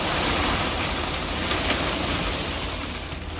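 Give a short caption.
Loose ground styrofoam beads rustling and pouring as they are scooped up in a plastic trash can and tipped out into a bag: a steady hiss.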